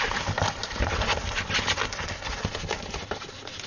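Handling noise as a plastic-wrapped diamond painting canvas is gathered up and slid off a tabletop work surface: plastic rustling, with irregular clicks and knocks throughout.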